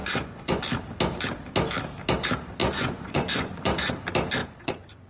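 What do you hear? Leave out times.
Hand ratchet with a 10mm socket clicking as bumper screws are driven back in.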